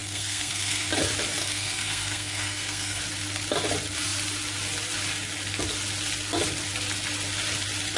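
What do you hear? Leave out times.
Rice vermicelli and vegetables being stir-fried in a metal wok: a steady sizzle.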